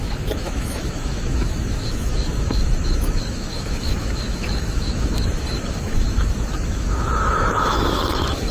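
An insect chirping steadily outdoors, short high chirps evenly spaced. A brief rustle and a sharp click come near the end.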